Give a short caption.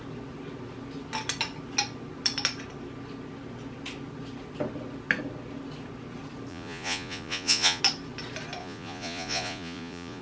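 A small metal spoon clinking and scraping against the inside of a small glass jar of cherries, in short irregular clusters of clicks, over a steady hum.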